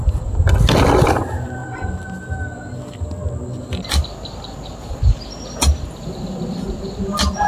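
A loud noisy burst about half a second in, then four sharp knocks spaced about a second and a half apart. A rooster crows twice in the background.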